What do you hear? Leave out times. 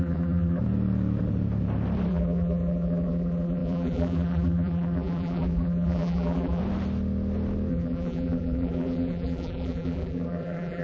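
Yamaha MT-07's parallel-twin engine running through a MIVV Delta Race full exhaust while riding at a mostly steady pace.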